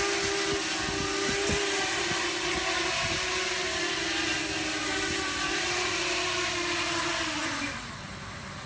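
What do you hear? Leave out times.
Scorpion Sky Strider 280 quadcopter's motors and propellers hovering with a steady whine and rushing prop wash.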